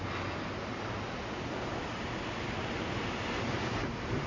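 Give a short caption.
Bombardier Innovia Monorail 300 train running past on its concrete guideway with the steady rumble of its rubber tyres.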